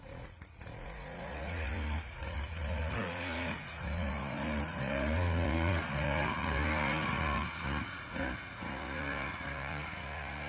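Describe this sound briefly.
Ski-Doo 250 snowmobile's two-stroke engine revving up and down at high revs.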